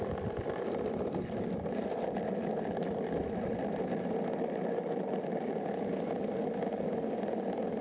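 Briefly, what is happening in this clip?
Longboard wheels rolling on asphalt at speed: a steady, unbroken roar, with wind buffeting the microphone.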